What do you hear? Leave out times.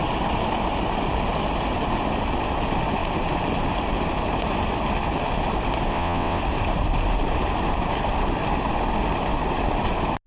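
Steady rushing of hot-spring water running down white travertine terraces.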